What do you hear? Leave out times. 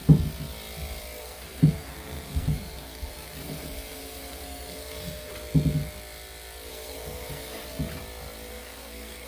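Electric dog-grooming clippers fitted with a #5 blade running steadily as they shave a poodle-cross's coat at the front armpits. A few short knocks break through now and then.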